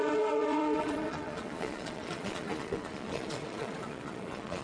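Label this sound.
train horn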